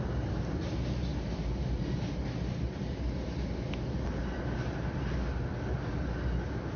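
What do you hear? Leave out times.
Interior of a moving passenger train: a steady low rumble of wheels running on the track.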